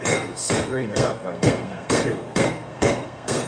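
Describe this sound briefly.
Hand hammer forging a red-hot steel ball peen hammer head on an anvil.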